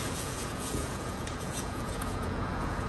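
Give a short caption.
Stiff paper being folded and creased by hand: scattered sharp crinkles and snaps.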